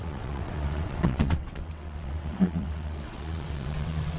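Outboard motor running steadily with the boat underway, with wind and water noise, and a few knocks about one and a half seconds in.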